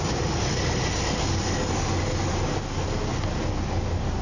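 Detroit Diesel Series 60 straight-six diesel of a 2002 MCI D4000 coach running steadily with a constant low hum, heard from inside the rear of the bus over the engine.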